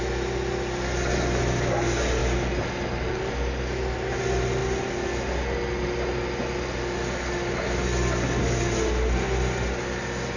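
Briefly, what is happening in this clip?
Liebherr R 938 crawler excavator running.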